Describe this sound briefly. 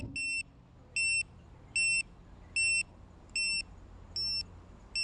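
FPV quadcopter motors whining, their pitch dipping and rising.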